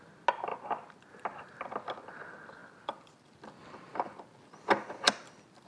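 Small metal parts of a power steering pump being handled and fitted during reassembly: faint, scattered clicks and light clinks with a little scraping in between.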